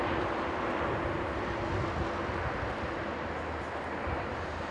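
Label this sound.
jet airliner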